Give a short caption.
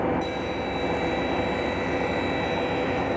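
Sliding table panel saw running steadily while its blade cuts a thin strip off an MDF panel.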